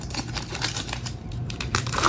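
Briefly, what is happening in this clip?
Foil wrapper of a Topps Chrome trading card pack being torn open and crinkled by hand.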